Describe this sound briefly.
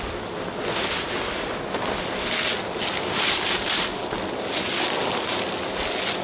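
Hammock quilts being handled: a string of soft fabric swishes and rustles as the quilt is pulled out, lifted and draped around the hammock, over a steady windy hiss.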